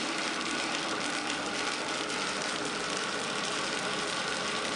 Villard-sur-Doron, France - Fonte des neiges
Chute d'eau de fonte des neiges sur une toiture en tôle d'acier, au restaurant du mont Bisanne.